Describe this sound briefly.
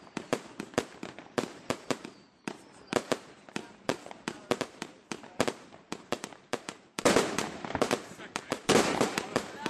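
Fireworks going off in quick succession: sharp bangs and crackling bursts of aerial shells.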